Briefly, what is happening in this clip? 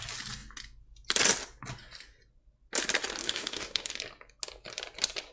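Clear plastic bag of mechanical keyboard switches crinkling and rustling as it is handled, in irregular spurts with short pauses.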